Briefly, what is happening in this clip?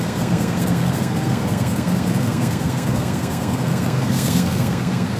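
Colored pencil scratching softly on paper as a drawing is shaded, over a steady low hum.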